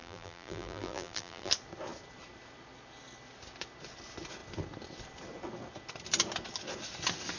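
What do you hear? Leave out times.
A sheet of thin square origami paper being handled, folded and creased by hand: irregular crinkling and rustling with small clicks and scrapes of fingers running along the folds.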